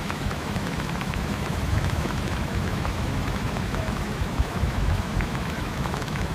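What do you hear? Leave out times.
Light rain falling, a faint even patter with scattered sharp drop ticks.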